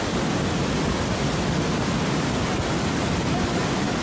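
A waterfall in flood: swollen, muddy water pouring down a rocky cascade in a loud, steady rush.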